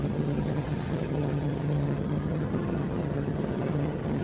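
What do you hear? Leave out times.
Motorcycle engine running at road speed through bends, with wind rush.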